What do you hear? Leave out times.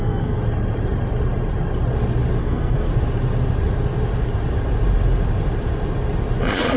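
Steady rumble of an idling vehicle and passing road traffic, heard from inside a truck's cab.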